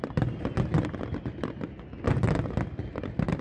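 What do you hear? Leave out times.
Fireworks display: a dense, unbroken run of bangs and crackling bursts, some louder than others.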